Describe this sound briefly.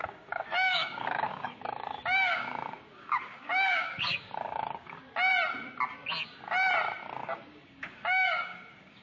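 Demoiselle cranes calling.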